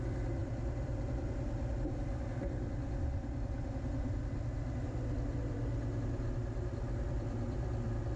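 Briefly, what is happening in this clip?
Snowplow truck's diesel engine running steadily under load, with a steady rushing noise of snow being pushed and sprayed off the plow blade.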